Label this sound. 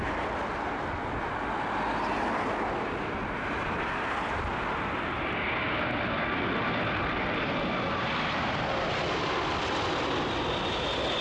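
jet airliner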